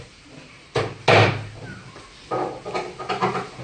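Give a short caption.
Knocks and clatter of laminated particleboard bed-frame panels and fittings being handled and fitted together. A few sharp knocks.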